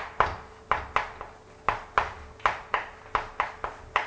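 Chalk writing on a blackboard: a quick run of sharp taps and short scrapes, about three a second, as characters are stroked onto the board.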